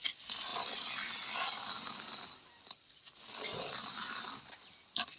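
Hand-turned stone quern (thiruvai) splitting roasted green gram (mung beans): the upper stone grinding round on the lower in bursts about every two and a half seconds, with a sharp knock near the end.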